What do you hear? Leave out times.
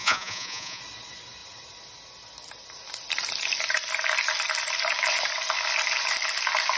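Pork and oil sizzling and bubbling in a frying pan over a portable gas camping stove.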